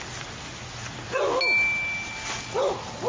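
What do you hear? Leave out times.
Three short barks, like a dog's.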